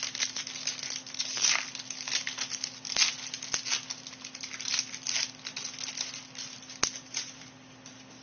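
Foil booster-pack wrappers of Yu-Gi-Oh trading cards crinkling and rustling in the hands in quick, irregular crackles that die down near the end.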